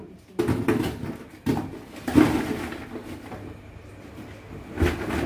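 Plastic storage jar and fried crackers being handled: a few sharp plastic knocks, and a crisp rustle of crackers for a second or so after the third knock.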